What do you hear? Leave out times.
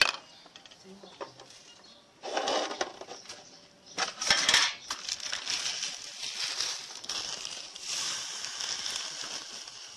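Milk being poured into a drinking glass coated with Rooh Afza syrup, in several spells of splashing, with sharp glass clinks now and then.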